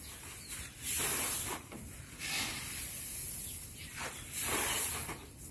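Loose rice grain being scooped from a heap and poured into a woven plastic sack, making several hissing rushes of grain, each lasting about half a second to a second.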